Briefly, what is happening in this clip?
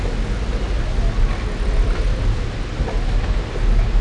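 Street ambience heard while riding a bicycle: a steady low rumble of wind and rolling.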